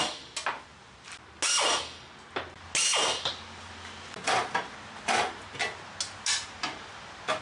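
A handheld power screwdriver runs in three short bursts of about half a second each, backing three Phillips screws out of a Firepower FP90 MIG welder's sheet-metal case. A run of lighter knocks and clicks follows as the side panel is worked loose.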